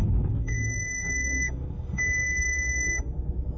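Skoda Fabia dashboard warning beeps: three high beeps about a second long, spaced evenly, then a lower chime near the end, over the low hum of the engine running.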